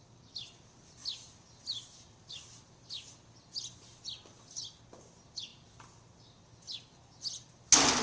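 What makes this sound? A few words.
broom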